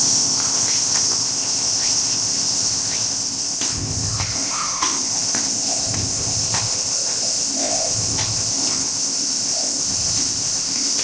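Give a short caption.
Steady high-pitched insect chorus of crickets or cicadas.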